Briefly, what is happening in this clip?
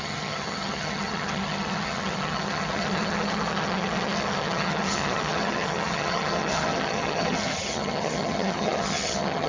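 A diesel-hauled train approaching.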